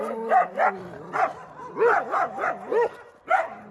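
Several street dogs barking in repeated, overlapping bouts, some calls arching up and down in pitch like yelps. Territorial barking, seemingly rival packs coming over to probe each other's territory.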